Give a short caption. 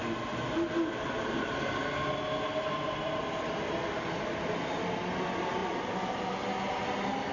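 ScotRail Class 385 electric multiple unit pulling away from the platform, its traction motors whining in several tones that slowly rise in pitch as it gathers speed, over the rumble of the wheels.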